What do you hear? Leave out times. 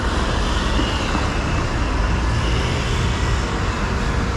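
Steady low rumble of wind on a moving rider's camera microphone, mixed with road and traffic noise from the surrounding cars.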